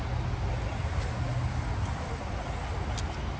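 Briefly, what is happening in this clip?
Traxxas XRT electric RC monster truck running across grass at a distance, its motor and tyres faint under a steady low rumble.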